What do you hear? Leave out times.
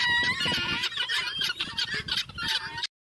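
Helmeted guinea fowl calling.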